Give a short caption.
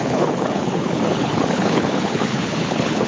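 Small surf breaking and washing up a sandy beach, with steady wind buffeting the microphone.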